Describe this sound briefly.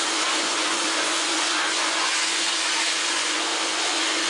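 A home-built lathe's electric motor running steadily: a constant hum under a loud, even hiss.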